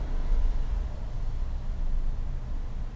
Narkūnai, Lithuania, in abandoned basement
some abandoned basement in the meadow. probably, many years ago there was homestead.